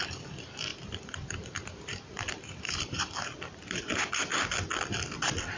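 Crinkled plastic bag being handled around a rusty skeleton key: irregular crackling and scraping, thickest and loudest from about four to five and a half seconds in.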